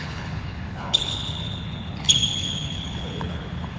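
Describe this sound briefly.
Badminton rackets hitting a shuttlecock in a rally, sharp smacks at irregular intervals with a short echo of a large hall after them. Shoes squeak briefly on the wooden court floor between shots.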